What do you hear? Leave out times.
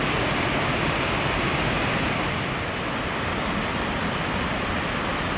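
Rushing water of shallow river rapids running over rocks: a steady, even rush that steps up and down in level a few times.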